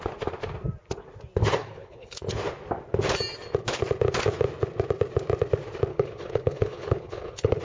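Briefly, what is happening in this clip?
A string of handgun shots fired at an uneven pace at steel plates on a Texas star target.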